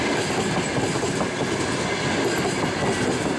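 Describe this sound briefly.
Passenger coaches of a departing Russian long-distance train rolling past at close range, their wheels running steadily over the track.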